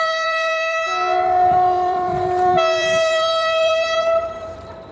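Two-tone horn of an approaching diesel locomotive, sounded as a higher note, then a lower note, then the higher note again, about four seconds in all before it cuts off.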